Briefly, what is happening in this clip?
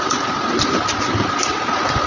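A person eating hog plums dipped in salt and chilli.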